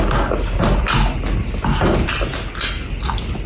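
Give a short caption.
Chewing and biting on curried chicken leg meat and rice eaten by hand, with many sharp mouth clicks at an irregular pace.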